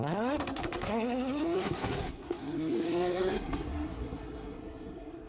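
Car engine revving hard in two fast rising pulls, with a few sharp cracks in between. A steady held tone then slowly fades away.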